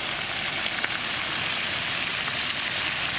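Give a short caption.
Chicken pieces frying in hot ghee in a large iron kadai, a steady sizzle throughout.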